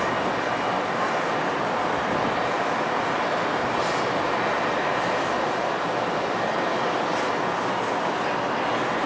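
Steady city background roar, a constant din of traffic, with no distinct events standing out.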